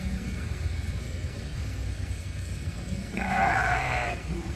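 A sheep bleats once, a wavering call about a second long, about three and a half seconds in, over a steady low rumble.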